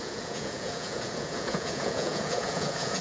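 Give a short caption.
GWR 6400-class pannier tank 6430 working an auto train close by: steam locomotive noise with hissing steam and rail clatter, growing louder as it passes.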